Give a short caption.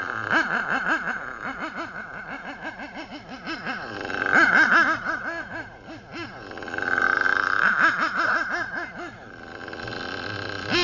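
HPI Trophy nitro buggy's K4.6 HO engine revving in repeated bursts, its buzzing pitch rising and falling as it is throttled up and down.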